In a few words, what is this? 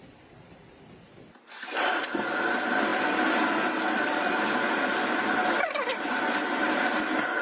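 running water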